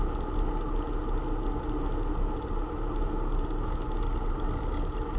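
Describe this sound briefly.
Steady wind and road noise on a bicycle-mounted camera's microphone while riding, strongest in the low end and unbroken throughout.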